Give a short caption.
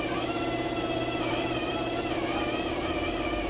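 A steady mechanical hum with a constant pitch runs throughout.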